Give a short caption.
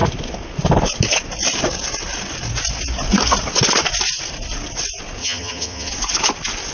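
A rag and gloved hand rubbing and dabbing over a textured, heavily painted canvas: irregular soft scuffs and taps.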